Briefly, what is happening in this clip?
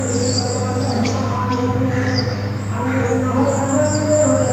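A small bird calling over and over.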